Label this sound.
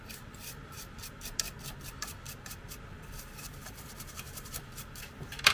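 toothbrush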